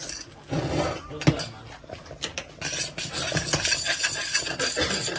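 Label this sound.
stirring pot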